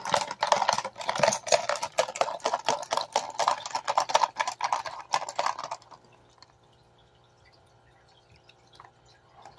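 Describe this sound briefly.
Water sloshing and splashing in a plastic gold pan as it is swirled and dipped in a tub of muddy water, in two stretches.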